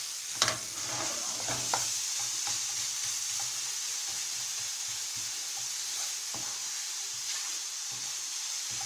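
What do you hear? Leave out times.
Chopped onion and tomato sizzling in a nonstick frying pan while a wooden spoon stirs and scrapes through them.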